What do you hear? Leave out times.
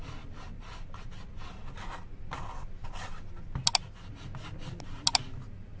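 Electric clothes iron sliding back and forth over photo paper on a copper-clad PCB for toner transfer, a run of short rubbing, scraping strokes.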